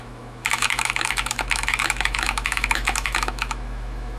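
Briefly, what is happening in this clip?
Custom Corgi65 mechanical keyboard with lubed Tecsee Blue Velvet linear switches, an aluminium plate, case foam and PBT keycaps, typed on quickly and steadily.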